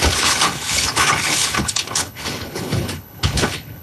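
Small parts and hand tools being handled on a metal workbench: scattered light clicks and taps.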